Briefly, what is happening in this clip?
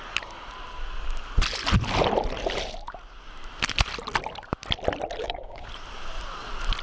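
Wave-pool water churning and sloshing around a camera that dips in and out of the water, muffled and bubbling while it is under.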